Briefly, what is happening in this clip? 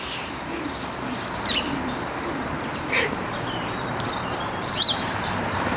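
A few short, high bird chirps over steady outdoor background noise.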